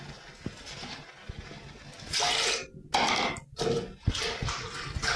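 Blended chile salsa poured from a blender jar into a metal sieve and worked through the mesh by hand, splashing into a plastic bowl below. Several short splashes, the loudest a little over one and a half seconds in.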